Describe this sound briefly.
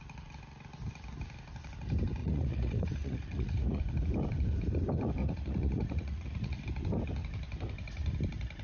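Small-engine pole saw running while cutting branches out of a tall bush.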